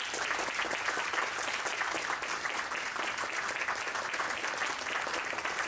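Guests applauding, many people clapping steadily together.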